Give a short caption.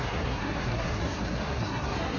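Steady city street traffic noise: cars driving along a wet road, a continuous low rumble with tyre hiss.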